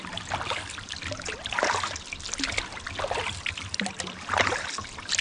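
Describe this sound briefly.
Kayak paddle dipping and pulling through calm pond water, with a steady run of small splashes and trickles as water drips off the blades, over a low steady rumble.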